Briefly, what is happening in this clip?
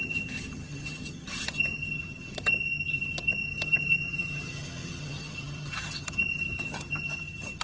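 LG top-loading washing machine control panel beeping as its buttons are pressed.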